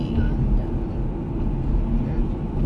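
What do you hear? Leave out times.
Car interior noise while driving: a steady low rumble of engine and tyres on the road, heard from inside the cabin.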